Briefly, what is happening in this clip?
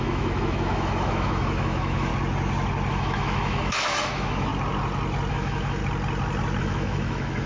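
Supercharged 6.2-litre HEMI V8 of a 2023 Dodge Charger SRT Hellcat Redeye Jailbreak.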